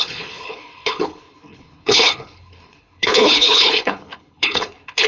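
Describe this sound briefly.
Flat metal spatula scraping and knocking against a metal pot as a thick onion-tomato masala is stirred and fried, in irregular bursts with short pauses.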